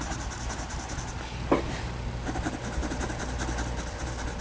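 Pink colouring pencil rubbing faintly on drawing-pad paper in small circular strokes, with one brief click about one and a half seconds in.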